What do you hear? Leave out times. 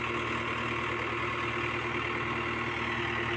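Case 851EX backhoe loader's diesel engine idling steadily.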